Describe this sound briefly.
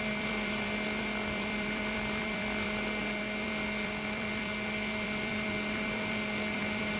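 Radio-controlled Hirobo model helicopter's motor and rotors heard up close from its onboard camera: a loud, steady whine held at one constant pitch, with no change in speed.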